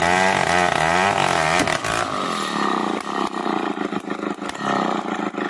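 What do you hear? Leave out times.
Two-stroke Stihl chainsaw running under load as it saws through a large log, its engine pitch wavering up and down as the bar bites into the wood.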